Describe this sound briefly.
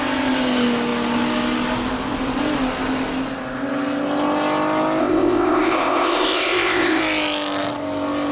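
Alfa Romeo GTV6 race car's V6 engine running hard on track, passing close by several times. The engine note climbs under acceleration and drops as the car goes past.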